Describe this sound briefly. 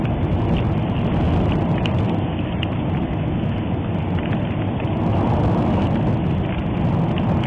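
Loud, steady low rumble of a volcanic eruption.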